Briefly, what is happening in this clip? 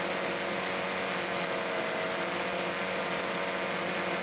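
Twin-cylinder gasoline model aircraft engine with a belt reduction drive, turning a four-blade scale propeller on a test stand during a runup.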